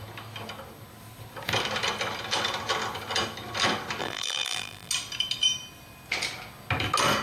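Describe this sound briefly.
Four-way cross lug wrench spinning loosened lug nuts off a car's wheel studs: bursts of metallic rattling and clicking, broken by a few sharp clanks of the steel wrench.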